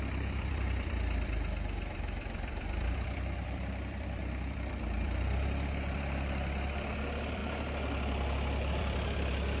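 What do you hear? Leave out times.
Ford 3600 Turbo tractor's three-cylinder diesel engine running steadily as it pulls a trolley loaded with soil.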